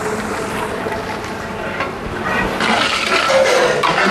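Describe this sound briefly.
Raw chicken pieces tipped from a large metal pan into a pot of masala.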